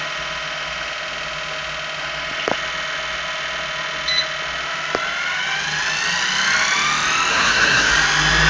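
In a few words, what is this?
treadmill motor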